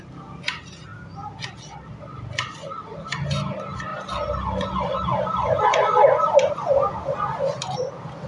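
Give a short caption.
Kitchen knife tapping on a ceramic plate while chopping garlic, in scattered uneven clicks.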